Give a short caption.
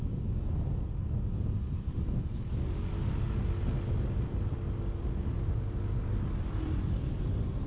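Wind buffeting the microphone of a camera on a moving motor scooter, a loud steady rush, with the scooter's engine hum faintly under it.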